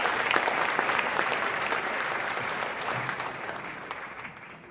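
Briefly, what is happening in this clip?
Audience applauding.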